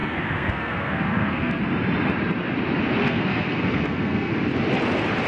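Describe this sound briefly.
Jet airliner engines: a rushing noise that swells steadily louder as the aircraft draws near.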